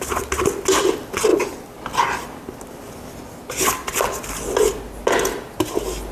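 Kitchen handling sounds: scattered light taps, knocks and brief scrapes, with one sharper knock about five and a half seconds in. No mixer motor is heard running.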